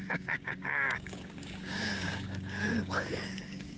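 A small hooked fish splashing at the surface as it is reeled to the bank, with a few sharp clicks in the first second and a short voiced sound about a second in.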